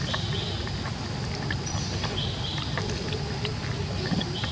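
Baby macaque suckling milk from a plastic bottle: faint, irregular little clicks over a low outdoor rumble. A short high buzz comes three times, about two seconds apart.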